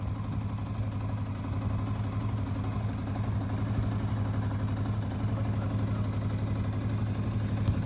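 2015 CFMOTO CForce 500 ATV's single-cylinder engine idling steadily while it warms up, heard close up in the engine bay.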